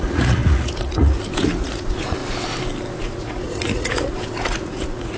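Close-miked biting and chewing of samsa, the flaky baked meat pastry, with small wet mouth clicks. A single sharper knock comes about half a second in.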